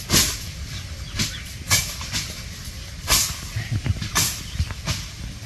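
Outdoor ambience of short, dry rustles, one every second or so, over a low steady rumble.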